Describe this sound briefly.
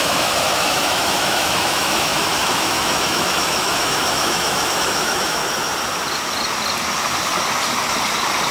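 Steady rushing of flowing water, loud for most of the time.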